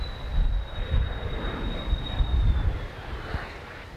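A large airplane passing overhead: a low rumble, loudest in the middle, with a thin high whine that slowly drops in pitch and fades near the end.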